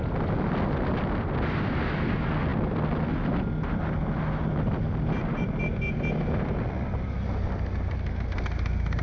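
CFMOTO CForce 625S ATV's single-cylinder engine running under way on a dirt track, with wind buffeting the helmet microphone. The engine note eases off in the last few seconds as the ATV slows.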